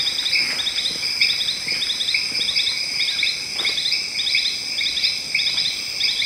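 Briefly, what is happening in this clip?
A small striped poison frog calling.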